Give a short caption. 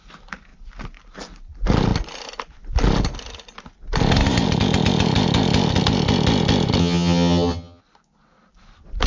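Husqvarna two-stroke chainsaw being pull-started: a few short pulls.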